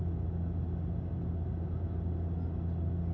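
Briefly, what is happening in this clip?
Cabin noise of a Bombardier Q400 turboprop airliner in flight: a steady low drone from its six-bladed propellers and PW150A turboprop engines over a constant rush of airflow.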